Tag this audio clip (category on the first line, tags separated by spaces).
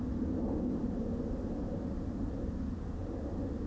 Soundscapes > Nature
soundscape meadow nature natural-soundscape alice-holt-forest raspberry-pi field-recording phenological-recording